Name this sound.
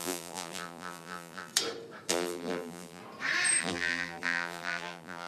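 bird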